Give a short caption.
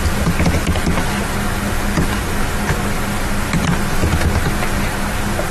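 Computer keyboard typing: irregular keystrokes.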